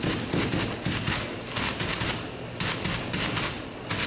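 A crumpled wad of metallic foil film tapped again and again onto a tacky plastisol print on fabric: sharp pats about four a second, with a couple of short breaks. This is the tapped-foil ('batidinho') technique, pressing the foil onto the adhesive so the metallic layer transfers in patches.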